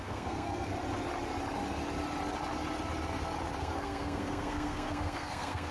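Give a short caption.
Motorcycle engine running steadily while riding at road speed, with wind rushing past the microphone.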